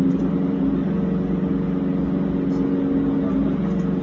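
Simulated single-engine piston aircraft engine playing through a flight simulator's speakers: a steady, even drone that holds the same pitch throughout.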